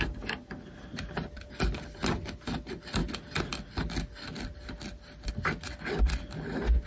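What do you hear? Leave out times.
A red alloy wheel nut being spun by hand onto the threaded hub of an RC monster truck wheel: faint, irregular clicks and rubbing.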